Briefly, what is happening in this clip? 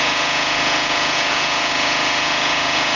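Steady hum of an engine running.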